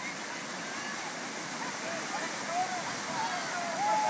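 Whitewater rushing through the concrete channel of an artificial slalom course, a steady, loud churn of water. From about halfway through, short gurgling tones rise and fall over it.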